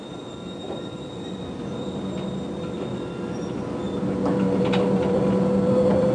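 Steady industrial machinery noise, a rumble with a hum that grows gradually louder, strongest in the last couple of seconds.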